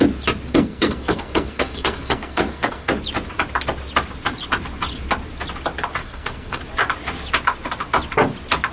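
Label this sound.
dough slapping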